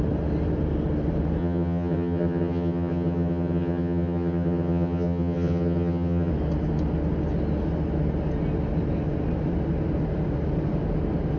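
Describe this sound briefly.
Steady cabin drone of a Boeing 737-700 at cruise, heard inside the cabin beside the wing: the CFM56-7B turbofan and the rush of airflow, with a few steady low hum tones and no change in level.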